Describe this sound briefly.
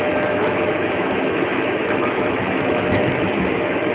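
Vacuum cleaner running, a loud steady rushing noise.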